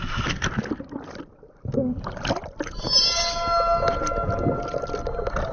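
A diver in fins splashing into the sea off a boat, followed by muffled underwater rushing and bubbling as he swims below the surface.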